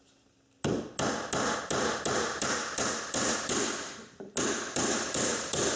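Hammer striking a 6d finish nail into wooden stair nosing: a steady run of sharp strikes, about three a second, with a brief pause about four and a half seconds in before the strikes go on.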